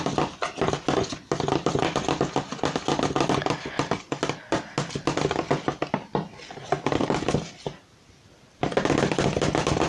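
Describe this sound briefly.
Metal spoon stirring thick shaving-foam and glue slime fast in a plastic bowl.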